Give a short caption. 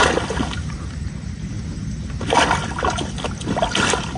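Shallow water splashing and sloshing as hands churn through it while catching fish by hand.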